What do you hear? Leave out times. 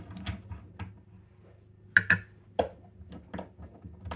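Handling of a picked ASSA Guideline lock cylinder as it is unclamped from a small metal clamp and set down on a pinning tray: scattered clicks, knocks and metallic clinks.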